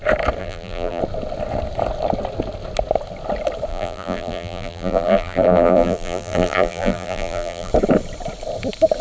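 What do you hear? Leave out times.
Muffled underwater sound.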